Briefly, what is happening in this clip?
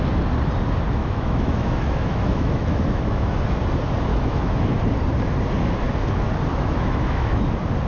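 Loud, steady wind-like rumble and hiss, heaviest in the low end, with no distinct events.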